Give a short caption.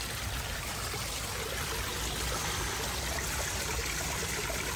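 Steady trickling and splashing of water from a pond fountain and a small stepped waterfall running into a koi pond.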